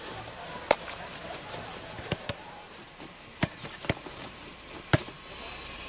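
A football being kicked around on grass: about seven sharp, short knocks at irregular intervals over a faint steady hiss.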